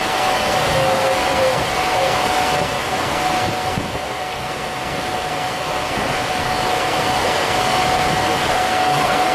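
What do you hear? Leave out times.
Interior running noise of a Seibu Leo Liner 8500-series rubber-tyred people-mover car travelling along its guideway.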